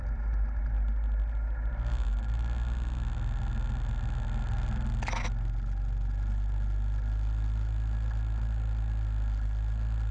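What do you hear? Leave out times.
Yamaha Grizzly ATV's single-cylinder four-stroke engine running steadily under way on a dirt trail.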